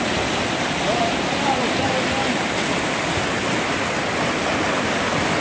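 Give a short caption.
A flood-swollen river rushing over rocks and rapids in a steady, unbroken wash of water noise.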